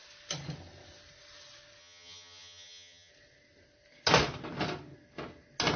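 A non-stick appam pan scraping and sliding on the gas hob's metal pan support as it is tilted and swirled to spread the batter. It comes in two loud stretches in the second half, after a few quiet seconds.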